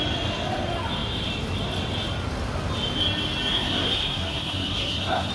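Steady traffic noise of a busy city street, with scattered voices of people.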